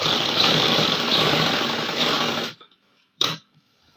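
Industrial sewing machine running a seam through the trouser hem for about three seconds, then stopping abruptly. A single sharp click follows about a second later.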